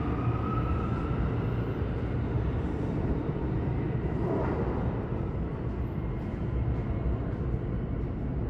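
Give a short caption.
R179 subway train pulling out and accelerating away through the tunnel.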